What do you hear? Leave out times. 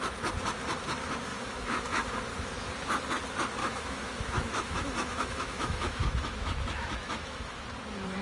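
Honeybees freshly released from a package buzzing in a steady hum around an open hive, with scattered knocks and clunks from the wooden package box and tin feeder cans being handled.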